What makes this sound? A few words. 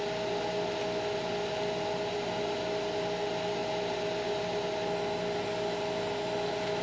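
dust collector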